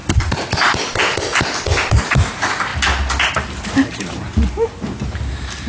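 Sparse applause from a small audience: a few people clapping unevenly for about two seconds, then dying away. Soft low thumps and faint voices follow.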